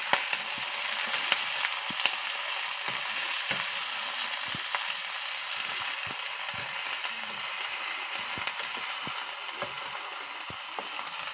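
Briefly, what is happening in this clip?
Onions and sliced banana flower frying in oil in a steel kadai, a steady sizzle, stirred with a metal ladle that clinks and scrapes against the pan.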